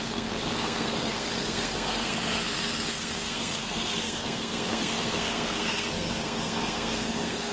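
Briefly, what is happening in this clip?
Electric podiatry nail drill running steadily as its burr grinds down a fungal toenail, a continuous hiss over a steady hum, brightening at times as the burr presses on the nail.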